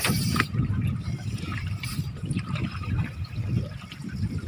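Sea water lapping and sloshing against the hull of a small boat, uneven and continual.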